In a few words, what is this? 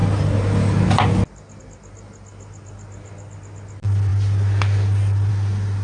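food preparation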